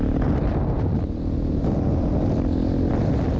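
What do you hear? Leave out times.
Suzuki DR-Z400 supermoto's single-cylinder four-stroke engine ridden hard, loud and close.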